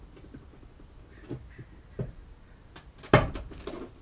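Van ceiling panel being worked loose by hand: a few light knocks and taps, then one loud, sharp knock a little past three seconds in.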